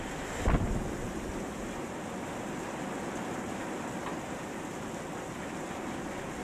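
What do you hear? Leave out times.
Heavy thunderstorm downpour: a steady rush of rain.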